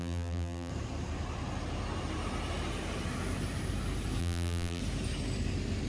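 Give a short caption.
Steady low outdoor rumble with a motor vehicle passing.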